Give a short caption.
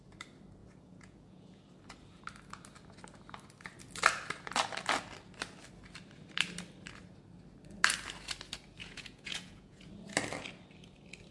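Kinder Joy egg's thin plastic-foil seal being peeled back and its wrapping crinkled in the hands.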